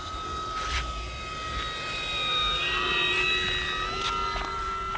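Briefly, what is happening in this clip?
E-Flite P-51D Mustang electric RC warbird on a slow, low pass.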